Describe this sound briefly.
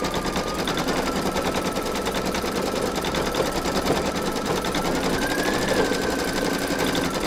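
Computerized embroidery machine stitching out a free-standing lace design on water-soluble stabilizer.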